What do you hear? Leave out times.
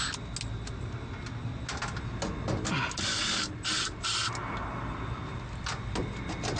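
Cordless impact driver running in several short bursts, backing screws out of a rooftop HVAC unit's sheet-metal bracket, over a steady low background hum.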